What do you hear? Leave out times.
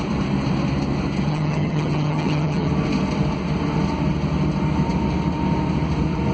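Mercedes-Benz OM457LA six-cylinder diesel of an O500 UA articulated bus running under way through its ZF Ecomat automatic gearbox, heard from inside the passenger cabin over road and body noise.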